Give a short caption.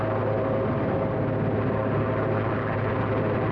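Eurocopter Puma twin-turbine helicopter hovering with a slung load on a long line. Its rotors and turbines run steadily: a constant low hum with a steady whine above it, unchanging in level.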